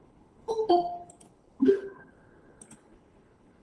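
A few sharp clicks and light knocks on something hard, several with a brief ringing tone after them: two close together just under a second in, another at about two seconds, and fainter small clicks in between and later.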